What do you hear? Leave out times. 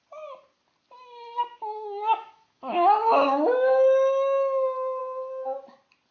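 Small dog howling as its owner goes out, a separation howl.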